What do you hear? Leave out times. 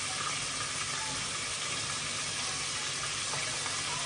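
Saltfish fritters frying in oil in a skillet: a steady sizzling hiss.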